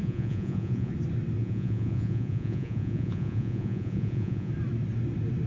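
Steady cabin noise inside a Boeing 777-300ER on approach: an even low rumble of engines and airflow that holds at a constant level.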